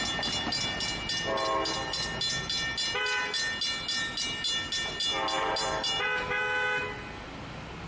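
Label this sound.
train horn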